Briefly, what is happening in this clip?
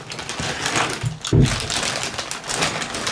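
Clear plastic bags of K'nex pieces crinkling and rustling as they are pulled and worked open, with a few sharp clicks and knocks.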